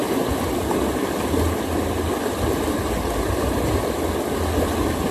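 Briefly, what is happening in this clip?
Small river rushing steadily over a shallow riffle.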